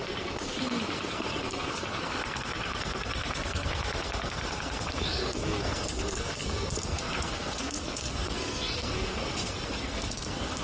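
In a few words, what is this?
birds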